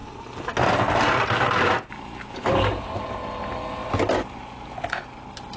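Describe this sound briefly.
Coffee-making sounds.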